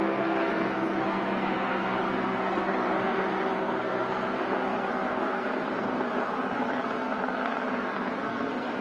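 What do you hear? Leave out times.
An aircraft passing over.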